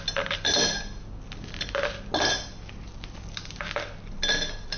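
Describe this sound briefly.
Ice cubes pushed out of a flexible ice tray drop one at a time into a tall glass, clinking against the glass and the ice already in it. There are a dozen or so separate clinks at irregular intervals.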